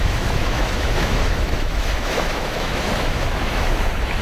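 Wind buffeting the microphone with a steady low rumble, over water rushing along the hull of a sailing yacht under way.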